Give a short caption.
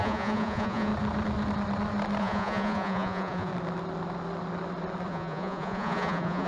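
Multirotor drone's brushless motors (2212, 920KV) and 9-inch propellers, heard from the drone's own camera.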